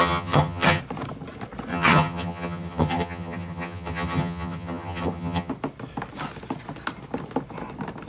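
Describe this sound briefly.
Plastic fog light bezel being worked loose from a 2018 Subaru WRX's front bumper by hand.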